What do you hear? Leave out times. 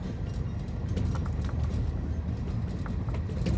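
Passenger train running along the line, heard from inside the carriage: a steady low rumble of the wheels on the rails with scattered clicks and knocks.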